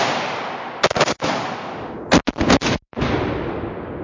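AR-style rifle shots with long rolling echoes: one shot at the start, a pair about a second in, then a fast string of about four shots. A last report with a long fading tail follows as the target sends up a cloud of smoke.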